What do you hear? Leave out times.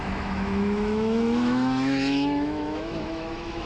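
Porsche 997.2 GT3's 3.8-litre Metzger flat-six, breathing through a SharkWerks center-section exhaust, accelerating.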